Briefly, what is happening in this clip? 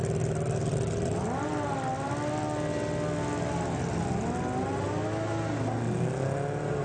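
Motorcycle engines idling at a drag strip start line.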